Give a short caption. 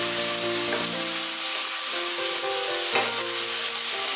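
Chopped onions and leeks sizzling gently in oil in a stainless steel pan on low heat, sweating rather than browning, as a wooden spoon stirs them.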